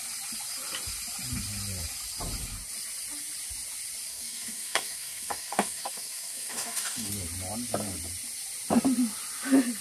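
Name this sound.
dishes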